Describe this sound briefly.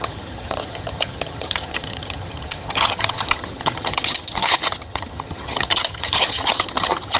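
2016-17 O-Pee-Chee hockey card pack wrappers being torn open and crinkled by hand, a steady string of irregular crackling tears and rustles as the cards are pulled out and handled.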